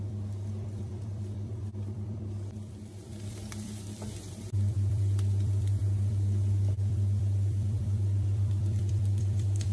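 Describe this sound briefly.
Sliced onions and green chillies frying in hot oil in a non-stick pan, a soft sizzle. Under it runs a steady low hum.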